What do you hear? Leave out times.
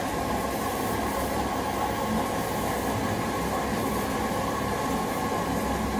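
Front-loading washing machine running with its drum spinning: a steady, loud mechanical rumble with a faint motor whine above it.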